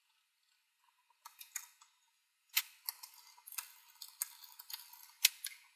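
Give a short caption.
Intermittent scratchy rubbing and light clicks of hands working inside an open laptop: a cotton swab scrubbing the cooling fan and a tissue wiping around the CPU heatsink.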